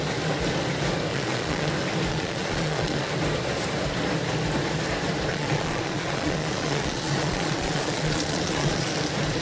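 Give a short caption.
Cireng frying in hot oil in an aluminium wok: a steady sizzle.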